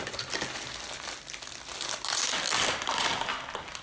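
Clear plastic bag crinkling and rustling as it is handled and shaken, with a louder burst of rustling about two seconds in.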